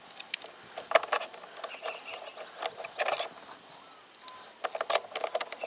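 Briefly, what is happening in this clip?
Small scattered clicks, taps and rattles of an Allen wrench and a plastic handle bracket as the bracket's bolts are driven in by hand, with a few little clusters of clicks.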